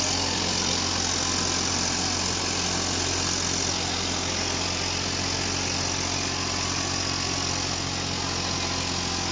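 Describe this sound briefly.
Eicher tractor's diesel engine running steadily, a low, even drone that holds at one speed without revving.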